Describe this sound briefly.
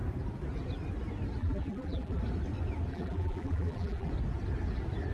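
Open-air ambience.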